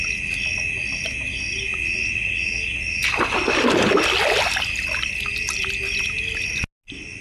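Steady high trill of night crickets and insects, with a second call pulsing above it. In the middle, a short wet sloshing and scraping as a hand scrabbles through muddy water for fish.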